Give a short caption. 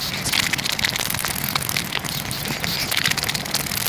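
Close-miked eating of pani puri: crisp, hollow puri shells cracking and crunching, with wet chewing in between.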